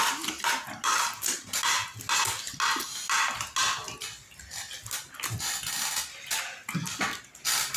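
Metal spoon and fingers scraping rice up off plates: short quick scrapes about two to three a second for the first four seconds, then fainter and sparser, picking up again near the end.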